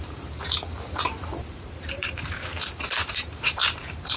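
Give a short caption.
Close-miked, quiet chewing and mouth sounds of a person eating rice and curry by hand.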